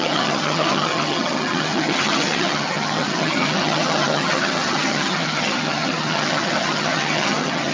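Steady rushing noise of road traffic running through the whole stretch with no clear peaks.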